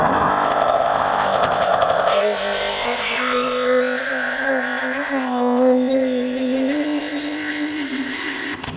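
Ski-Doo Mach 1 snowmobile's two-stroke engine launching at full throttle: its pitch climbs in two rises over the first three or so seconds as the sled accelerates, then holds steady and high as it runs down the track. The sound drops away sharply near the end.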